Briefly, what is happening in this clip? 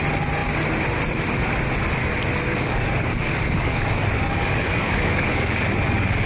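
Floodwater running steadily into a partly clogged roadside culvert inlet, with a low rumble underneath.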